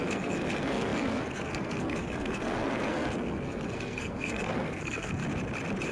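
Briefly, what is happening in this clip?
Wind buffeting the microphone of a camera rig hanging from a kite line, a loud uneven rushing that surges and eases.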